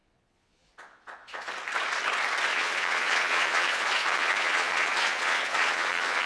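Audience applause: a few separate claps about a second in, quickly swelling into full, steady clapping.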